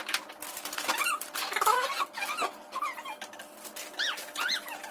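Hard plastic parts of an Enchantimals panda playhouse clicking and knocking as they are forced together, with several short high squeaks that rise and fall in pitch. The joints are stiff and need firm pressing to seat.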